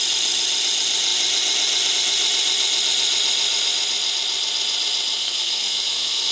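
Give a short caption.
Belt grinder running with a forged damascus steel blade held against the belt, grinding off the forge scale: a steady motor hum under a loud high grinding hiss.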